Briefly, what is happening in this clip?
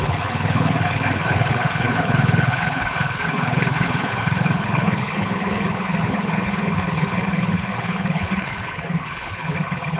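Motorcycle engine running steadily as the bike rides along, heard from the rider's seat.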